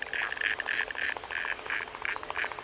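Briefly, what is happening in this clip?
A steady animal chorus of rapidly pulsed, trilling calls, with scattered higher chirps.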